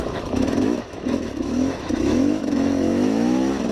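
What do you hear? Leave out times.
KTM enduro motorcycle engine heard close up, revving up and down again and again.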